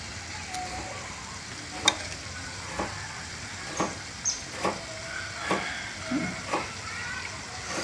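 Metal spoon clicking against a steel wok as a person eats from it: short sharp clicks roughly once a second over a faint steady hiss.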